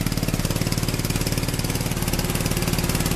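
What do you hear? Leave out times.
The 11-horsepower Briggs & Stratton engine of a 1980s Sears Craftsman riding mower running steadily with an even, fast firing pulse, shortly after a cold start. It is pretty loud, inside a garage.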